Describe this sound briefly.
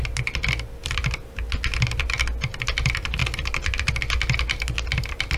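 Continuous typing on a Lily58 split mechanical keyboard with Alpaca linear switches, recorded in several case setups one after another. In the stock plate case the typing sounds clicky and high-pitched; in the 3D-printed high-profile case it sounds deeper and thockier; with tape and foam mods the cases sound much alike.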